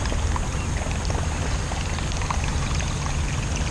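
Water trickling and dripping around a fishing kayak, with scattered small splashes over a steady low rumble.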